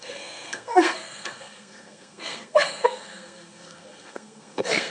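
A person laughing softly off camera: breathy giggles in three short bursts, about a second in, around three seconds and near the end.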